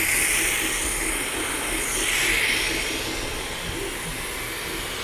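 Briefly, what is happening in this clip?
Cooling fan of a Sovol SV01 Pro 3D printer running at full power during a print.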